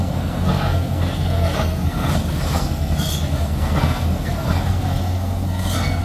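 Heavy truck's diesel engine running steadily, with a few short sharp noises over it.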